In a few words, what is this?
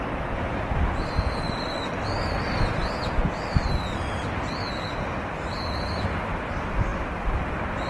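bird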